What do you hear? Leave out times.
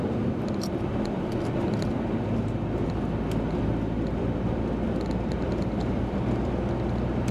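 Car cabin noise while driving on a smooth highway: a steady rush of tyre and road noise under a low engine hum that drifts slightly in pitch, with a few faint ticks.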